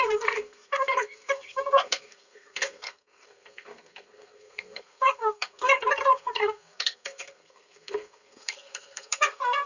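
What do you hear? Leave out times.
Snail shells clattering and scraping against an aluminium pot as they are tipped in and stirred, in repeated spells of rattling with short ringing tones and quieter gaps between.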